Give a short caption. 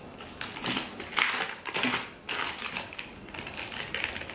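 Crinkling plastic snack wrappers being handled.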